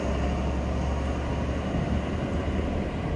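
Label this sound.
diesel locomotive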